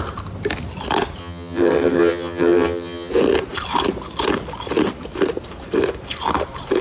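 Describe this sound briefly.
Clear ice pop crunched and chewed close to the mouth: quick runs of sharp, crisp cracks as the ice breaks between the teeth.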